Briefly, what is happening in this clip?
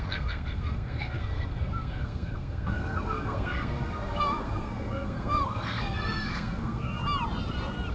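Birds calling repeatedly in short calls over a steady low background rumble.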